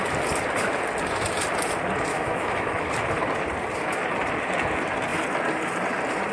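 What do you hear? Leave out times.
O gauge model goods train rolling past on the track: a steady rolling rumble of wagon wheels on the rails, with scattered light clicks.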